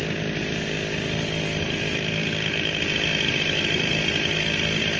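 Two-stroke chainsaw engine running steadily, holding an even pitch.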